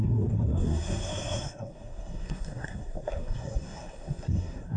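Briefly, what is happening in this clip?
A diver breathing through an underwater regulator: a short hiss of each inhale.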